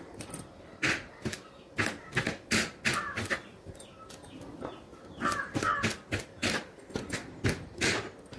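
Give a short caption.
Kitchen knife chopping okra on a plastic cutting board: sharp knocks of the blade striking the board.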